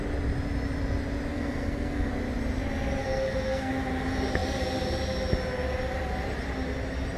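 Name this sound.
drone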